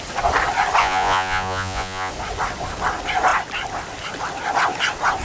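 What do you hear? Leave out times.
Wooden spoon stirring hot cream and garlic in a Trangia sauté pan.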